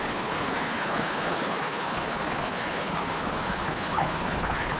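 Open-air crowd ambience: a steady hiss-like murmur from a large audience, with a few faint short chirps and a low rumble that rises about halfway through.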